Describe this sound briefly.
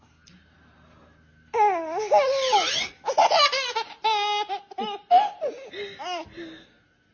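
A baby laughing heartily in long runs of laughter, ending in a rapid string of short laughs.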